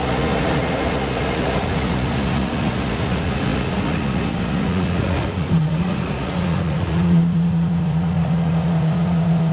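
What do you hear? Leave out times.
Onboard sound of a Lola T292 sports-prototype racing car's engine under load on track.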